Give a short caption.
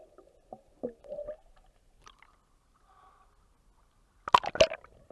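Muffled underwater water noise picked up by a submerged camera.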